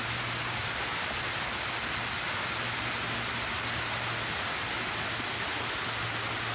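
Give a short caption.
Small waterfall pouring down rock ledges into a pool: a steady, even rush of falling water.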